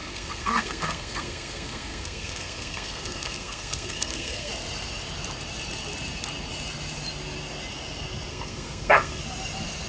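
Dogs barking in short single barks: two quick ones about half a second in and one louder bark near the end, over steady outdoor background noise.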